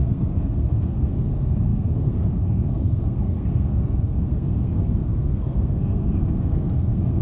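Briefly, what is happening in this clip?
Airbus A330-300 cabin noise from a seat over the wing on final approach and landing: a steady, loud low rumble of the jet engines and rushing air. It carries on as the airliner touches down and rolls along the runway.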